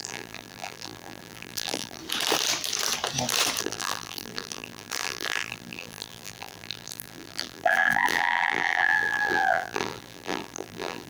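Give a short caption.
A shih tzu crunching and chewing crackers in bursts of sharp, crisp crunches.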